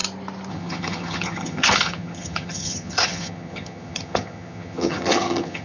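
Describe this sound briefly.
Tool work on a motorcycle: scattered light clicks and clinks of a screwdriver and small metal parts.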